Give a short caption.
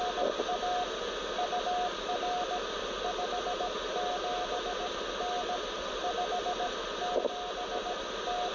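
Ten-Tec Scout 555 HF transceiver on the 20 m band, sounding Morse code (CW) over a steady hiss of band noise from its speaker. A faint incoming CW signal is keyed through much of it.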